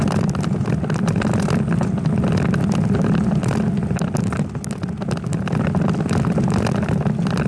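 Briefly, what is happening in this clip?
Steady rush of wind noise and tyre rumble from a moving bicycle, picked up by a camera mounted on the bike.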